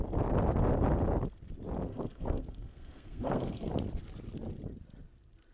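Mountain bike rolling fast downhill over a bumpy grass trail: tyre rumble with irregular knocks and rattles over the bumps. The noise drops off in the last second as the bike reaches a smoother dirt road.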